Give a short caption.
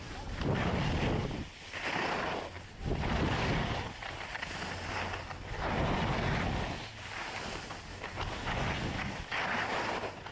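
Wind buffeting a GoPro's microphone while skiing downhill, mixed with the hiss and scrape of skis on packed snow.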